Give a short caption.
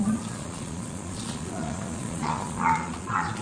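A dog barking several times in short separate barks, in two bunches, over steady low background noise.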